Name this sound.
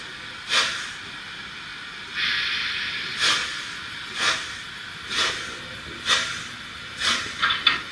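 model train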